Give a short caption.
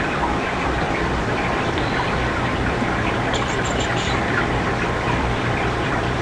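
Steady background hiss with a low electrical hum, the noise floor of a home recording microphone.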